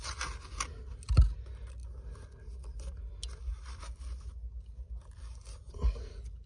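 A hand scraping and crumbling dry, clumpy dirt away from around a buried pipe end, with two dull thumps: a loud one about a second in and a smaller one about five and a half seconds in.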